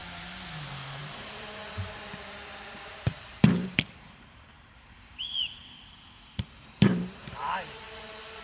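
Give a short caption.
Football being kicked and caught in goalkeeper drills: a series of sharp thuds of ball on boot and gloves.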